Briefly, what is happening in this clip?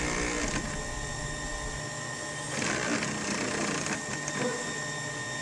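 Babyplast micro-injection molding machine with its sprue separator running.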